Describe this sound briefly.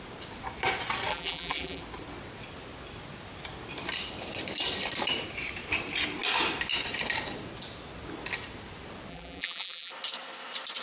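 Hard plastic and metal parts of a Brother inkjet printer/scanner clicking and clinking as they are handled and pulled apart.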